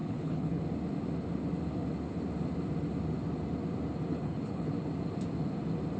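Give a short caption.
Steady cabin noise inside a jet airliner in flight: an even, low rush of engines and airflow, with a few faint steady high tones.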